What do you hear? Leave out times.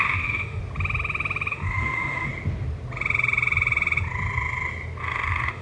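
A chorus of tree frogs calling at night.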